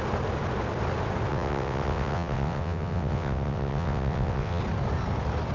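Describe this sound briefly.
Steady rumble of a party fishing boat under way, with wind buffeting the microphone.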